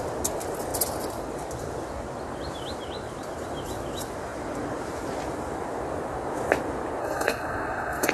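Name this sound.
knocks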